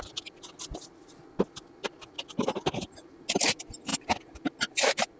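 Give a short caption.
Metal parts and tools clattering, knocking and scraping in plastic storage bins as they are rummaged through and moved, in irregular bursts.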